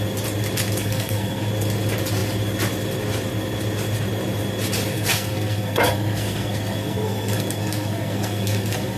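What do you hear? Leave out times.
Steady low hum with a faint hiss in a kitchen while a covered stainless steel pot of chicken cooks on a gas stove.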